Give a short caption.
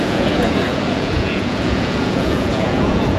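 Wind buffeting the microphone with a steady low rumble, over the background chatter of people in an open area.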